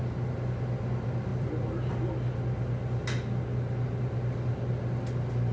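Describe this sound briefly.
Orion VII city bus heard from inside the cabin, its engine idling steadily while stopped.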